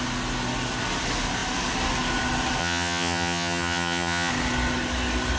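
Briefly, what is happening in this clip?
iRobot Roomba s9+ robot vacuum running as it drives across a wood floor.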